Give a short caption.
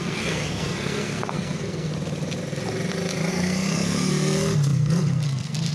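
A motor vehicle engine running steadily nearby.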